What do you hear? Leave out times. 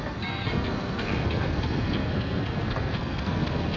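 Steady wind buffeting the microphone of a camera on a paraglider in flight, a dense low rushing rumble. A faint, rapid, regular high beeping pattern runs underneath.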